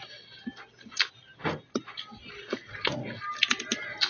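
Light, irregular clicks and taps as food is handled over a plate, with a quick cluster of them near the end.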